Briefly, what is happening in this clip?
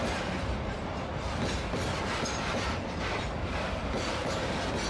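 Covered cement hopper wagons of a freight train rolling past close by: a steady rumble of wheels on rail, with irregular clicks and clacks as the wheels pass over the track.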